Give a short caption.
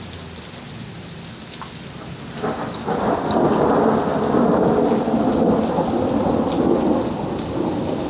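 Steady rain with scattered drops ticking.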